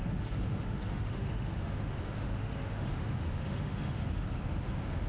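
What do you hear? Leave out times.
Steady low engine and road rumble inside a car cabin while driving.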